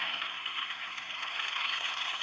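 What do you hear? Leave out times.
Model Class 37 diesel locomotive's DCC sound decoder playing an English Electric diesel engine sound through its small on-board speaker, thin with little bass, over the rattle of the model running on the track.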